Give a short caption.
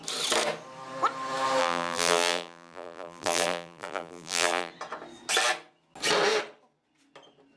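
Cordless power tools working pine boards: a drill and an impact driver run in many short bursts as pilot holes are bored and screws driven.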